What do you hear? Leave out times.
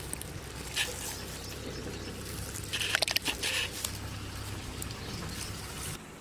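Electric blender motor starting up with a short rising whine.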